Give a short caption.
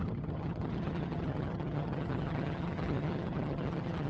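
Skydiving freefall wind blasting over a camera's microphone: a loud, steady, deep rush of air buffeting the mic without a break.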